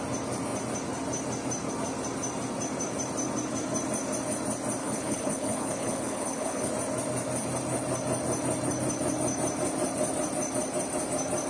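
Small horizontal boring mill with a 3-inch spindle running a boring bar through the pin hole of a Caterpillar loader Z-link: a steady machining whir with a rhythmic pulse and a high-pitched ring.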